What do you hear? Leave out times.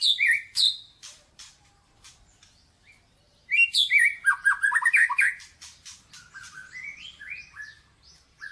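White-rumped Shama (murai batu) singing in separate phrases of quick whistles, trills and sharp notes.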